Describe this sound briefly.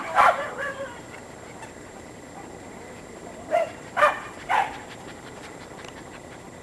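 Norfolk terrier barking in two quick runs of three short barks.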